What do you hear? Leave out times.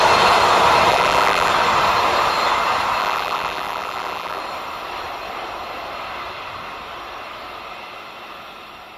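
Diesel locomotive approaching and passing.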